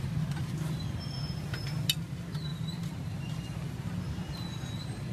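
Steady low engine rumble of motor traffic, with one sharp click about two seconds in.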